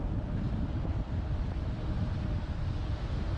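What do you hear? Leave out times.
Wind rushing over the microphone of a moving bicycle, with a steady hiss of tyres on a wet road. Under it runs a low droning hum that wavers slightly in pitch.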